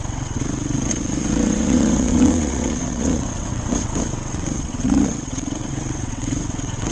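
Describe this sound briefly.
Dirt bike engine running under the rider, its revs rising and falling with the throttle while climbing a rocky trail, with a few sharp knocks along the way.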